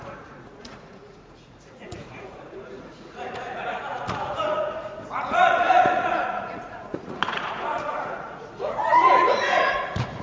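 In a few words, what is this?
referee whistle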